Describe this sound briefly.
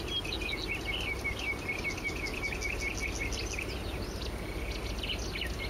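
Small birds singing and calling in a wetland chorus, a continuous mix of overlapping chirps and rattling trills, over a low steady background hum.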